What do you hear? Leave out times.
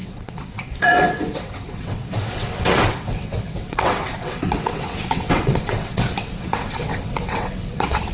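Close-up eating sounds: a metal fork clicking and scraping on a plate of food and food being chewed. There is a string of small clicks, with a few louder knocks.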